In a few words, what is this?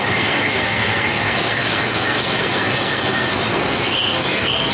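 songbird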